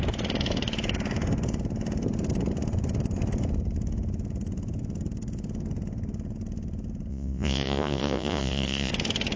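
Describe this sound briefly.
Motorboat engine running steadily, heard from on board.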